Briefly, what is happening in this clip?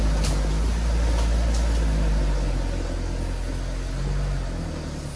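Mitsubishi Delica D:5's 2.2-litre four-cylinder turbodiesel engine running while the vehicle drives a rough forest road: a low drone whose pitch steps up and down with engine speed.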